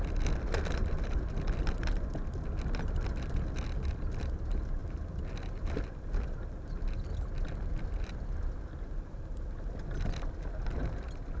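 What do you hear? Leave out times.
Road noise of a moving car, heard from inside the cabin: a steady low rumble of engine and tyres on asphalt.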